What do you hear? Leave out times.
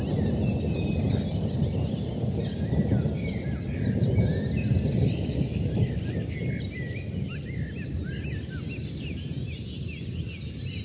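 Birds chirping and calling over a steady low rumbling noise.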